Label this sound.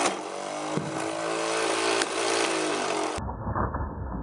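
flywheel shooter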